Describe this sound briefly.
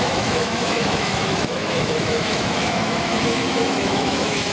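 Several racing kart engines running on a circuit.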